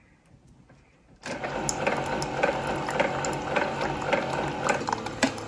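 Keurig 2.0 single-serve coffee brewer brewing, a steady mechanical whir with small ticks as coffee streams into a mug. It starts about one and a half seconds in, after a brief silence.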